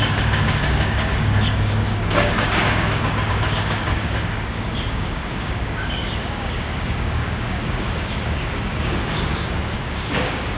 Lingya District - In the park
In the park, Sony ECM-MS907, Sony Hi-MD MZ-RH1